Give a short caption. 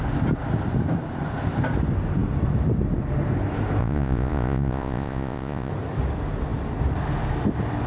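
Crane truck's engine running steadily at a low rumble.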